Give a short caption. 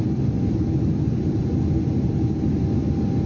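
Boeing 777 cabin noise heard from a window seat in flight: a steady, loud rumble of jet engines and airflow with a faint steady whine above it.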